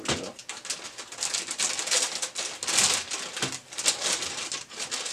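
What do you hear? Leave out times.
Cardboard box and foil wrapping of a new laser-printer drum unit rustling and crinkling as it is unpacked.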